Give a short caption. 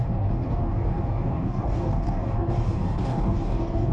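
John Deere 550K crawler dozer running at work.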